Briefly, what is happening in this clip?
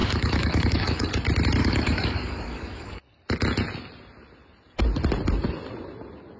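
A 1.2-inch, 258-shot fireworks cake firing in rapid volleys of shots and bursts.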